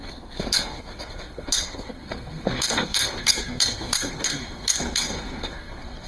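Steel sabres clashing in a fencing bout: two single ringing clangs about a second apart, then a fast run of about eight clashes, roughly three a second, then a short lull near the end.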